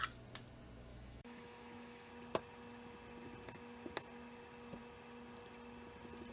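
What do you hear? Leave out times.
Knife and carving fork clicking and scraping against a ceramic plate as a pork roast is sliced: scattered sharp clicks and short scrapes, some in quick clusters.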